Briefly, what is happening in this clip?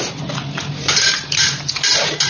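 Chopsticks clicking and scraping against stainless-steel plates of soupy noodles, mixed with noodles being slurped: many short, irregular clicks and slurps.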